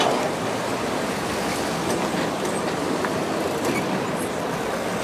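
Steady rushing road noise of vehicle traffic on a highway, with a faint low engine hum underneath.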